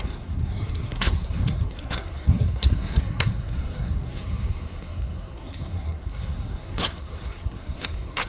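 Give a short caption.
A heavily modified British MOD survival knife chopping hard pine, an axe's job done with a knife.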